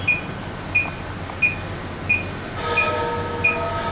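HIFU machine beeping once for each shot the handle fires in line-carving mode: short beeps repeating evenly about every two-thirds of a second, in step with the 0.6-second firing interval.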